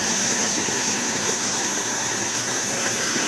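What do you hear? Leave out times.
Railway ballast cleaning machine at work: its machinery running while ballast stones are dug out, screened and carried on the conveyors, a loud steady din with the rattle of stone.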